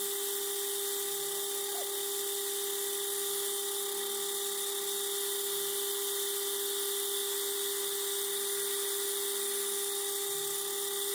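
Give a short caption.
Metal lathe running with a steady whine.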